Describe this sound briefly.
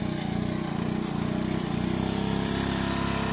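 Small engine of a water pump running steadily under load, pumping water out of a pond through a pipe.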